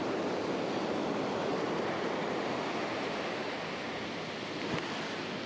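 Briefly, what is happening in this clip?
Ocean surf breaking and washing up a sandy beach.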